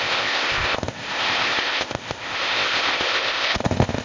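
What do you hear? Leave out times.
Daytime fireworks barrage: shells bursting into coloured smoke and many small puffs, with rapid volleys of crackling reports and heavy bangs.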